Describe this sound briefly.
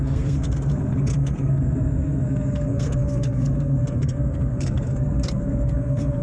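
Car driving, heard from inside the cabin: a steady engine and road hum with a faint thin whine above it.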